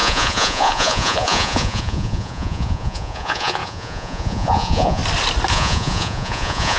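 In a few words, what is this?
hand saw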